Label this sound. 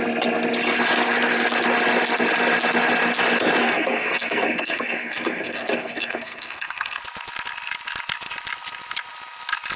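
hand tools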